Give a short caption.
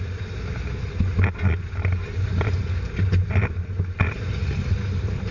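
Lifted Jeep Cherokee XJ crawling along a rough dirt trail, heard from under the chassis: a steady low drone of engine and drivetrain, with frequent sharp knocks and rattles from the underbody as the axle and suspension work over the bumps.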